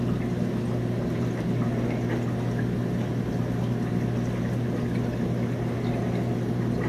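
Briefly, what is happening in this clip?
Reef aquarium's water circulation: a steady low hum with water trickling and small bubbly pops over it.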